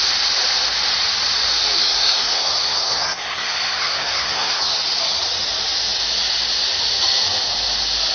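Steady, even hiss of noise, strongest in the treble, with a brief dip about two and a half seconds in.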